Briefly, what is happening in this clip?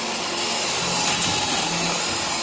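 Cordless drill boring pocket holes through plywood with a stepped bit in a pocket-hole jig.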